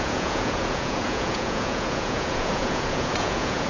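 Steady rushing of running water, even and unbroken, with a couple of faint light clicks a little past halfway through.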